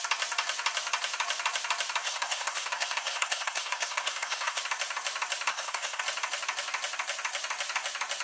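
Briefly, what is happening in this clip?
Doll 365 twin-cylinder toy steam engine running on live steam: a fast, even beat of exhaust chuffs over steady steam hiss. It is belted to a Baker fan and running under load.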